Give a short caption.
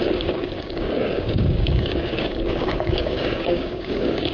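Mountain bike rolling over a rough gravel track: the tyres crunch on loose stones and the bike rattles and clicks over the bumps.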